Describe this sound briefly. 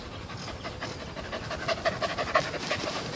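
Dog panting rapidly and rhythmically close by.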